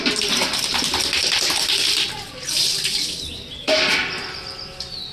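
Water poured from a steel bucket splashing over a dog's back and onto a concrete floor, followed about four seconds in by one sharp metallic clank with a brief ring as the steel bucket is set down.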